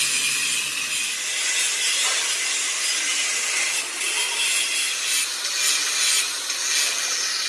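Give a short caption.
Oxy-fuel cutting torch hissing as it cuts steel plate.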